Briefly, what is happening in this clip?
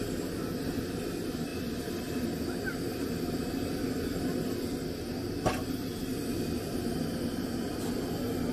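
Steady rumbling noise.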